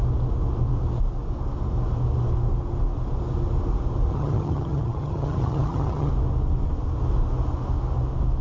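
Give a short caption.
A 2000 Sea Ray 34-foot cruiser's engines running steadily at speed, with a constant rush of wind and water, heard from the helm inside the canvas enclosure.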